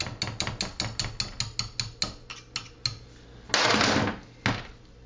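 A quick run of light metal taps from a small hammer on a punch at a transmission valve body, which stops a little past two seconds in. Near four seconds comes a brief, louder metallic clatter.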